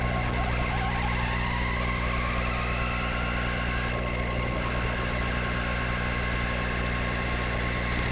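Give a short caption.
Steady electrical hum and buzz carried on an RC car's onboard FPV camera audio, with a constant high tone.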